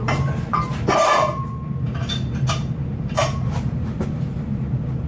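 Metal clinks and clanks of a steel loading pin, weight plates and a carabiner being handled while a hub lift is hooked up and loaded. There are several sharp clinks with brief ringing; the loudest comes about a second in, and a few more follow over the next couple of seconds.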